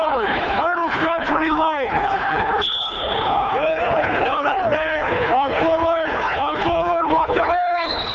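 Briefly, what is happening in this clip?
Spectators and coaches shouting encouragement and instructions at the wrestlers, several voices overlapping over a crowd murmur.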